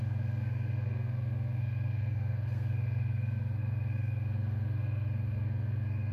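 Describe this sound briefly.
Schindler elevator car travelling up.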